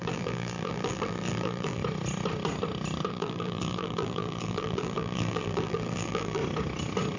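Motorcycle engine running steadily while towing a wooden cart, with a constant clatter of short knocks and rattles from the cart.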